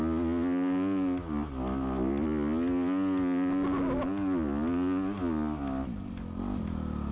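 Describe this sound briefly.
Dirt bike engine revving up and down under load on a sandy hill climb, its pitch rising and falling again and again with the throttle.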